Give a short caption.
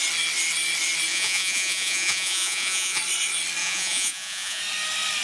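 Angle grinder with a sanding disc grinding the steel of a leaf-spring axe head.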